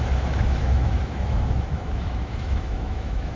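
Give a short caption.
Low, uneven rumble of a moving vehicle, with wind buffeting the microphone and a faint steady hum.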